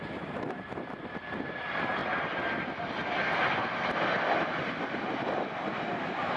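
Engines of an American Airlines Boeing 767 jet airliner on final approach with its landing gear down, passing overhead. A faint high whine is heard at first, then the engine noise swells from about one and a half seconds in and is loudest around the middle.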